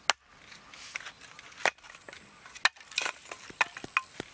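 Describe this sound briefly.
Hatchet splitting firewood on a wooden chopping block: many sharp knocks at irregular intervals as the blade strikes the log.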